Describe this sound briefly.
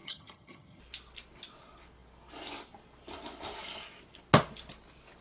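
Eating at the table: chopsticks clicking against bowls and chewing of jajang noodles and sweet-and-sour pork, with many small scattered clicks.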